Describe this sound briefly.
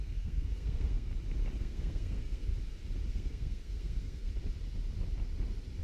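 Strong wind buffeting a GoPro Hero4 Black's microphone.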